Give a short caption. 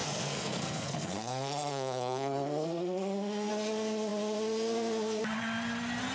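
Toyota GR Yaris Rally1 rally car's turbocharged four-cylinder engine at full throttle on a gravel stage, with gravel spraying from the tyres.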